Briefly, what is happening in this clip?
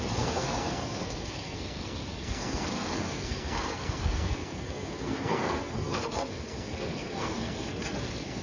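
Water running from a garden hose and spraying onto gravel: a steady hissing rush, with brief louder splashes now and then.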